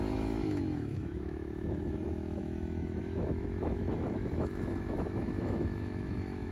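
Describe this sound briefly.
Dirt bike engines.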